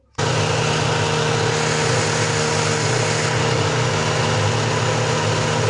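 Countertop blender motor running at a steady speed, blending a jar of milk, condensed milk and cream. It starts abruptly about half a second in and holds a steady whirring hum.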